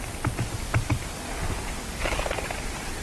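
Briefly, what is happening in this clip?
Steady low wind rumble on an outdoor microphone.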